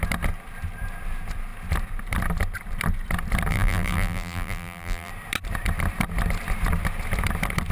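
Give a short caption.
Mountain bike descending a dirt singletrack, heard through the bike rider's action camera: a low rumble of tyres and wind on the microphone, with a steady run of knocks and rattles from the bike over roots and stones.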